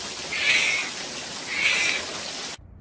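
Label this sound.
turkey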